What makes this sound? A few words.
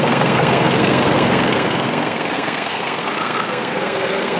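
go-kart engine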